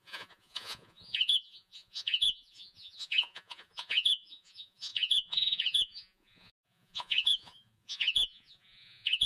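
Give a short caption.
Caged prenjak merah giving its agitated fighting call.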